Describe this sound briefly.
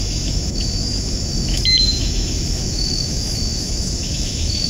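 Crickets chirping in a steady, faint, high-pitched chorus.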